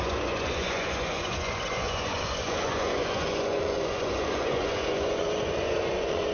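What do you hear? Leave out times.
Radio-controlled model tractors driving through sand over a steady crowd hubbub.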